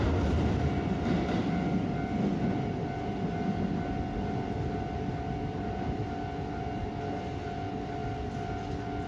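Keisei 3400 series electric train pulling away over the points, its low rumble fading as it goes. A steady high tone holds under it and stops near the end.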